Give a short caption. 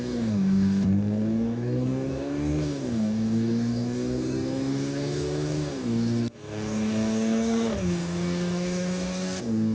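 Porsche Macan engine accelerating: the note climbs with the revs and drops at each upshift, again and again, with a few abrupt breaks where shots are cut together.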